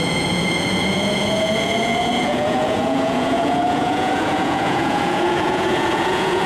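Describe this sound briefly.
Keisei 3000-series electric train accelerating away from a station.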